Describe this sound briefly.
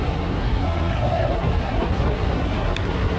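Steady low rumble of wind on the microphone, with faint distant voices and a few light clicks.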